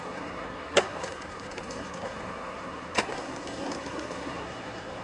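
Three sharp knocks about two seconds apart over a steady outdoor background noise.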